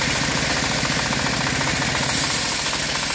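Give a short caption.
Homemade bandsaw mill sawing lengthwise through a large acacia log: a steady drone of the mill's engine and blade running through the cut.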